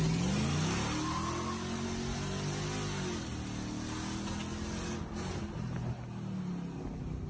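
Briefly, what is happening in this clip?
Mercedes W124 E500's M113 5.0-litre V8, heard from inside the cabin.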